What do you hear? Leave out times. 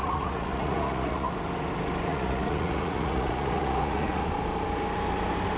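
270 cc four-stroke kart engine running hard on track.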